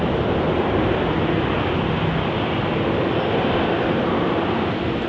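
Airbus A350-900's Rolls-Royce Trent XWB turbofans running at taxi power, a steady jet engine noise heard from a distance.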